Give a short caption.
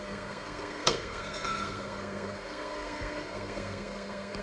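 Electric hand mixer running steadily, its beaters working a thick mixture in a stainless steel bowl.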